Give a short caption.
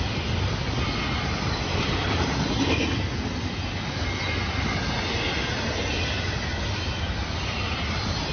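Double-stack intermodal freight train's well cars rolling past close by: steady rumble of steel wheels on the rails, with a faint wavering high wheel squeal.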